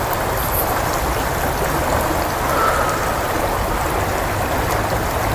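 River water rushing over rocks in a steady, even rush.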